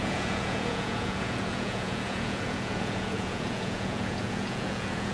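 A steady, even rush of churning water, with a low steady hum beneath it.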